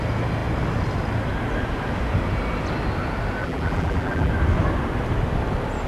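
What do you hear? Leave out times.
Outdoor ambience over a city: a steady low rumble with no distinct events.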